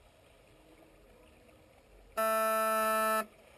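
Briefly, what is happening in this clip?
Heard underwater in a pool.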